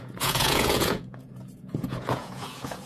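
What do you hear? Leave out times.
Cardboard mailer box being opened by hand.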